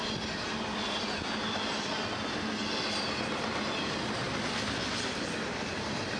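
Double-stack intermodal container train passing close by: steel wheels running on the rails in a steady, unbroken rumble.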